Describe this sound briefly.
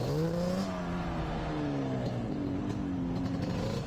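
Yamaha Banshee 350's twin-cylinder two-stroke engine running at a steady cruise, its pitch wavering.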